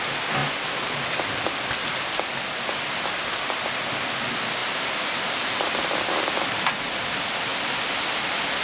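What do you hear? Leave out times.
Heavy rain pouring steadily in a thunderstorm, with scattered sharp ticks of drops striking nearby surfaces.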